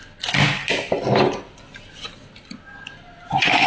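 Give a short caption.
Hard plastic vacuum cleaner attachments handled and set down on a wooden tabletop: scattered clicks and knocks with rustling.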